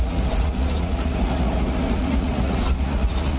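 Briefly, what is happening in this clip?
Bus engine and road noise heard from inside the cab while the bus cruises down the highway, a steady low rumble.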